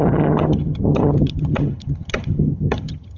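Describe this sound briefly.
Machete hacking at tree branches.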